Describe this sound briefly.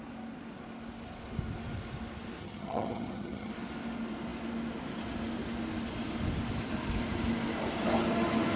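Kintetsu 15200-series "Aozora II" electric train coming in along the platform and passing close by. It grows steadily louder.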